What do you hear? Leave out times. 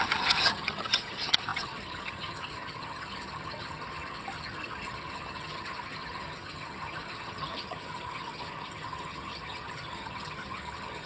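Aquarium filter running, with a steady rush of splashing, gurgling water.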